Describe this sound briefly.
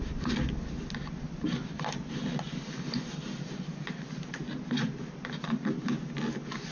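Knife blade cutting and prying at a stiff plastic blister pack.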